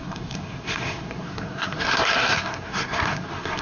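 Cardboard fry box scraped and shifted across the table, with one loud scratchy scrape about two seconds in and a few smaller scrapes and clicks around it, between faint chewing.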